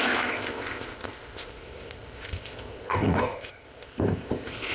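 A bundle of dry palm fronds rustling and scraping over concrete as it is hauled. The rustle is loudest at the start, and a louder scrape comes about three seconds in.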